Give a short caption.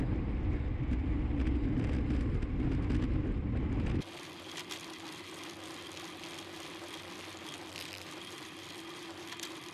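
Wind rumbling on a bike-mounted action camera's microphone while riding at road speed, mixed with passing road traffic.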